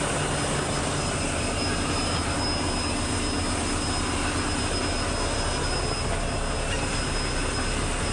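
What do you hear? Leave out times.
2014 Mack TD713 truck's diesel engine idling steadily.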